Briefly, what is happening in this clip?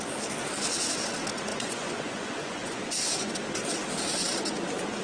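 Black marker drawing on paper: faint, short scratchy strokes, coming and going as lines are drawn.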